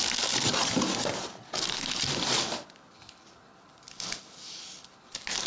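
Cardboard trading-card box being opened and its foil-wrapped packs handled: tearing and crinkling for about three seconds, then only a few faint rustles.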